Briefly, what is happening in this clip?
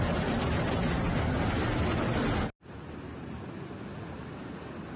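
Fast floodwater rushing through a street in a steady, loud stream of noise.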